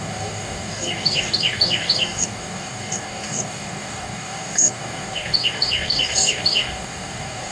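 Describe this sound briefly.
Small birds chirping.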